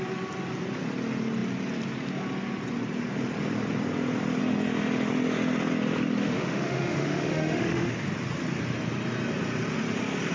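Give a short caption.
Road traffic of cars and motorcycles running and passing.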